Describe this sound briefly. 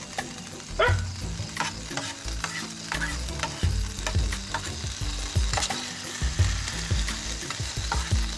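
Food frying and sizzling in a pan, stirred with a utensil that clacks and scrapes against the pan now and then.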